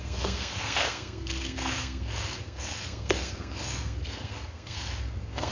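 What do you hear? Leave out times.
Metal spoon stirring crumbly, freshly scalded cassava-starch dough in a plastic bowl: repeated scraping strokes with a couple of sharp clicks of the spoon on the bowl, over a steady low hum.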